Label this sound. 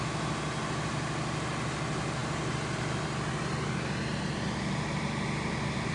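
diesel generator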